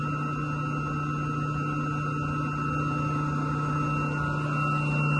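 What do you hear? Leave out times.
A 60 hp electric motor drives a chilled water pump through a flexible coupling, running steadily at full speed with a low hum and a high whine over it. It is freshly realigned, with a new coupling fitted, and the technician judges it to sound better with less vibration.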